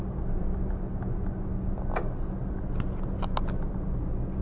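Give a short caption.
A steady low hum.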